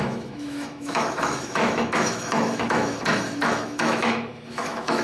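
Round metal rose of a cylindrical door lock being twisted by hand off its threaded spindle, a rapid run of short metallic clicks and scrapes, about three a second.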